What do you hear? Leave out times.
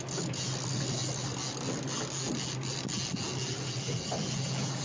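Fishing reel ratcheting as a hooked fish is reeled in, over a boat engine's steady low drone and a constant hiss.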